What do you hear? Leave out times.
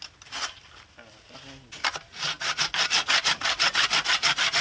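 A turning tool scraping against wood spinning on a lathe: a continuous scraping with a few short breaks.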